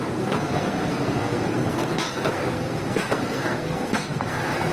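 Sharp hammer knocks at irregular intervals as a blade is driven through the sidewall of an old rubber tyre to cut it away, over steady background noise.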